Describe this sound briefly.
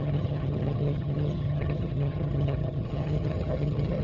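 Small off-road vehicle's engine running as it pushes through brush.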